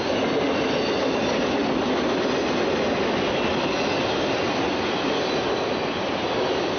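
Freight train of autorack cars rolling past, their steel wheels running steadily on the rails, a continuous loud noise.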